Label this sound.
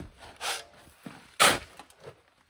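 shovel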